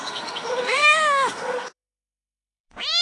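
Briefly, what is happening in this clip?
Kittens meowing.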